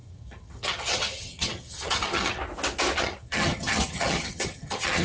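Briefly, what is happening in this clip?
A sheet of paper rustling as it is handled and fed into a portable manual typewriter.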